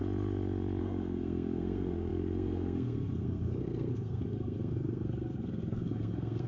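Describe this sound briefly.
Small dirt bike's engine running as it is ridden.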